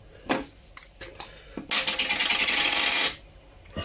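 Kitchen containers and utensils handled while marinade ingredients go into a bowl: a few light clicks and knocks, then a rapid rattling rasp for about a second and a half, about one and a half seconds in.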